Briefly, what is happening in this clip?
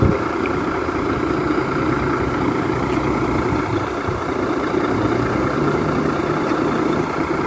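Diesel engine of a skip-loader truck running steadily at idle.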